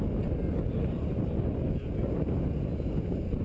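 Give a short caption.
Wind buffeting the microphone: a steady, loud, low rumble with no clear engine tone.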